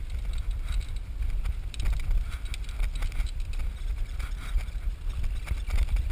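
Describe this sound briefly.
Wind buffeting the microphone and the low rumble of a mountain bike rolling over a rutted dirt road.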